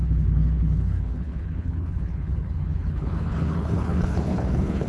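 Steady low engine and road drone of a four-wheel drive heard from inside its cabin while driving. About three seconds in, a hiss of tyre and wind noise grows louder over the drone.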